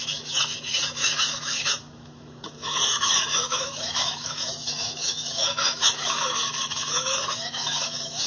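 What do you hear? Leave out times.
Mercer nakiri's X30Cr13 stainless blade scrubbed back and forth on a wet 320-grit Shapton Pro whetstone in quick strokes.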